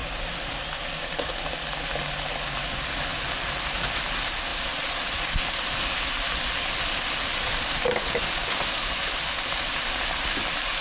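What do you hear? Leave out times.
River snails frying with onions in a metal wok, a steady sizzle.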